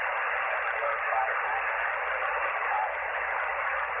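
Icom IC-R75 shortwave receiver on the 75-metre band in lower-sideband mode, putting out a steady hiss of band static, with a weak voice faintly audible beneath the noise.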